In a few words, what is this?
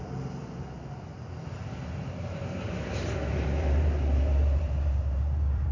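vehicle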